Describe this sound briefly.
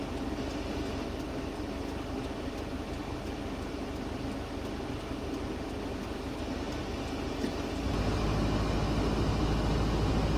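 Steady vehicle running noise.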